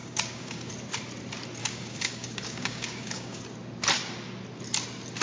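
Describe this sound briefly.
Ceremonial rifle drill: an irregular, fast series of sharp slaps and clacks as hands strike the rifles while they are spun, tossed and caught, with louder cracks now and then.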